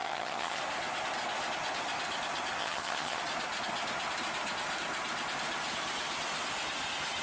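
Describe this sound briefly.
Steam-powered sawmill running: a loud, steady machinery noise that carries on without a break.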